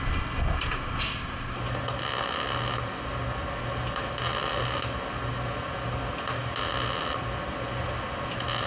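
MIG welder laying short tack welds on a car's rocker panel butt joint: about four brief sizzling bursts, each under a second, over a low electrical hum, with a few sharp clicks in between.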